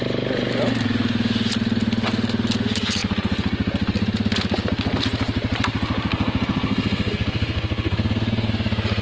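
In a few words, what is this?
ATV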